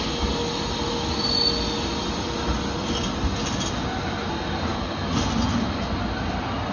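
Freight train of intermodal pocket wagons behind a DB class 185 electric locomotive rolling past slowly: a steady rumble of wheels on rail with a few sharp clicks, a brief high wheel squeal about a second in and fainter squeaks later on.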